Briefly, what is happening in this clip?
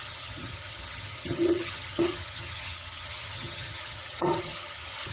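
Shredded cabbage, carrot and spring onion sizzling gently as they are stir-fried in a nonstick kadai with a wooden spatula. A few knocks of the spatula against the pan come through.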